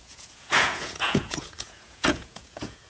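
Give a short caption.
Scattered plastic clicks and knocks from a screwdriver working the clip of a 2016 Honda Civic's sun visor mount, which is not releasing.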